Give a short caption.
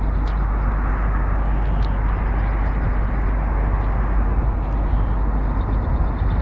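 Steady outdoor roadside noise: a constant low rumble under an even hiss, with no distinct events.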